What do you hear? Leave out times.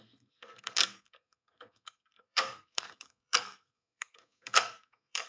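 Blue shipping tape being peeled off a new refrigerator's plastic door bins, with irregular sharp clicks, short rips and knocks from the plastic being handled.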